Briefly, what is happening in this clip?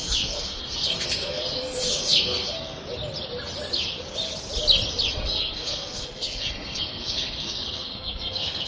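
Several small birds chirping and singing at once: a dense chorus of quick, overlapping calls and rapid downward-sweeping notes.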